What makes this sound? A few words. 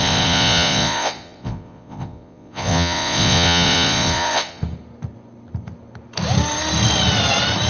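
cordless drill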